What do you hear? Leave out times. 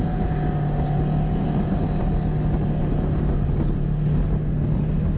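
Polaris RZR XP 1000 side-by-side's twin-cylinder engine running steadily, its pitch shifting a little with the throttle, with wind buffeting the microphone.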